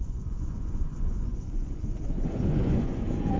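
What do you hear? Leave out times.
Wind buffeting the camera microphone in flight under a tandem paraglider, a steady low rumble.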